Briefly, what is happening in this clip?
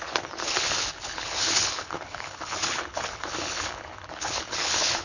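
A backpack pressure sprayer's wand nozzle hissing in a series of short, high-pitched spurts of varying length, misting liquid fertilizer onto young corn plants.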